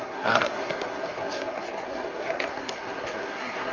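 Chauvet Q-Spot 260 LED moving-head light running its power-on homing cycle, a steady mechanical hum with a constant pitched whine as its motors and fan recalibrate. A short louder knock comes about half a second in, with a few faint ticks later.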